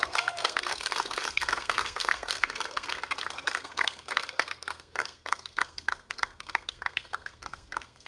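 Crowd applause, dense at first, then thinning out and fading toward the end.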